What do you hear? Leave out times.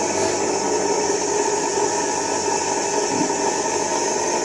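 Electric motor running at a steady speed: a constant hum with a high whine that does not change.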